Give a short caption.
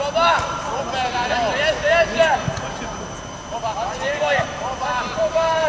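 Footballers' voices calling and shouting across the pitch in short, scattered bursts.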